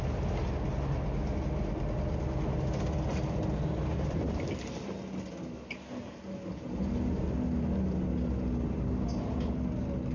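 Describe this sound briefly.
Scania OmniCity bus's Scania DC09 9-litre five-cylinder diesel engine, heard from inside the passenger saloon, running under load.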